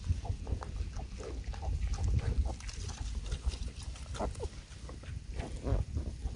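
Several piglets grunting and squeaking in short, scattered calls.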